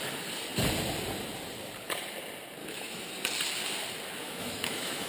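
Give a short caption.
Pickup ice hockey on an indoor rink.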